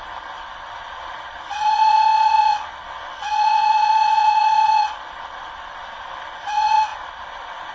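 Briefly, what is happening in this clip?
Horn of a sound-equipped model D443 diesel locomotive, played through its small onboard speaker: three blasts on one pitch, short, long, short, over a steady hum.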